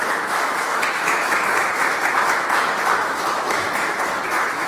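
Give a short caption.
Audience applauding.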